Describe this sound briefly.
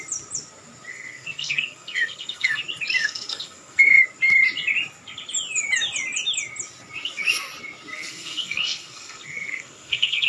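Kapas tembak bulbul calling over and over.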